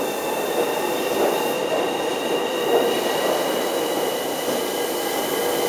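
Tobu 30000 series electric train moving past along a curved platform. Its running noise is steady, with a high, thin squeal over it that holds and rises slightly in pitch.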